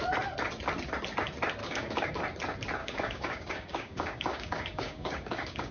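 A small audience applauding with dense, irregular hand claps, and one voice cheering briefly near the start.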